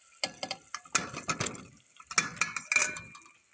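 Chunks of brinjal and potato tipped into a metal cooking pot of fried masala, knocking and clattering against the pot in two batches, about half a second in and about two and a half seconds in.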